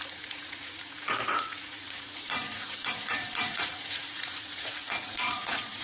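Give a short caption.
Steel spoon scraping and tapping against a kadai as egg is scrambled into a sausage and grated-coconut thoran, over a steady frying sizzle.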